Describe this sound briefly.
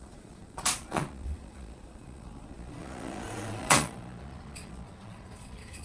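Hand pop-rivet gun being squeezed to set a pop rivet through the blind's rail into the plywood frame. There are a few clicks.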